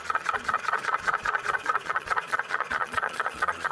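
Hand-cranked grinder milling sugared cacao into chocolate on a third, refining pass. It makes a steady, rhythmic grating clatter of about seven clicks a second.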